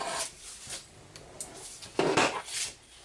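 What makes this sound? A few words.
dividers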